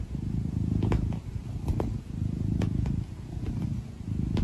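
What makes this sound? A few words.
cat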